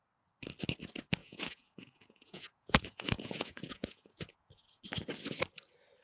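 Microphone handling noise: after about half a second of dead silence, irregular scratching and rubbing as a lavalier mic and its cable are fiddled with and clipped on, right at the mic. A sharp click comes about three seconds in.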